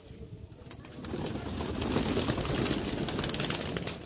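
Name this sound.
pigeon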